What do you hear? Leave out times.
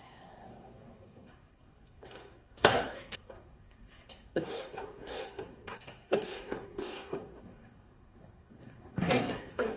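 Metal hand tools and car parts clanking and knocking in irregular bursts as a car's front suspension is taken apart.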